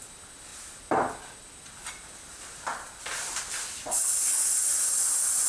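A glass bottle set down on a wooden counter with a sharp knock about half a second in. From about three and a half seconds in, a kitchen tap runs in a steady hiss of water.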